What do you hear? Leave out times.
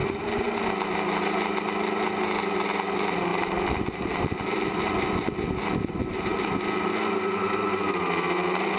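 Tricopter's brushless motors and propellers whining in flight, the pitch dipping and rising several times as the throttle changes, with wind buffeting the onboard microphone at times.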